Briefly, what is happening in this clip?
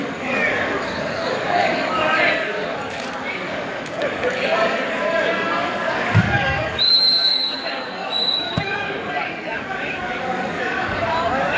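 Overlapping voices and chatter echoing in a large gym.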